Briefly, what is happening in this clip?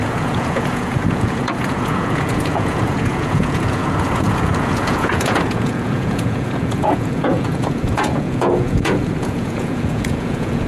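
Small hailstones, about nickel size, hitting the vehicle in sharp, irregular clicks over a steady hiss of rain.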